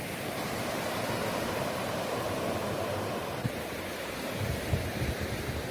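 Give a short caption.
Steady rushing outdoor noise of wind on the microphone and sea on a rocky shore.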